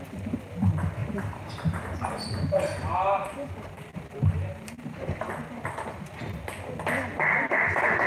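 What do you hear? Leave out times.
Table tennis ball clicking against bats and table in rallies, a quick series of sharp pocks, with short louder stretches of voices between points.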